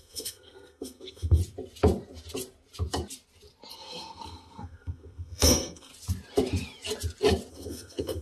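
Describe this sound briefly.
Flat-blade screwdriver working the slotted screws of a Bosch K-Jetronic fuel distributor: scattered sharp metal clicks and knocks.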